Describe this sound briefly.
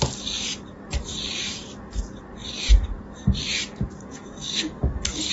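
A small blade cutting and scraping into soap packed in kinetic sand, with sand crumbling away: many short, irregular, crisp scratching and crunching strokes, and a few dull knocks.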